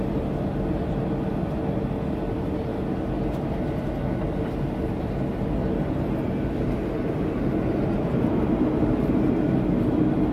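Cabin noise of a Boeing 737-800 in flight: a steady low roar of the CFM56-7B engines and airflow over the fuselage. It grows slightly louder and deeper about three-quarters of the way through.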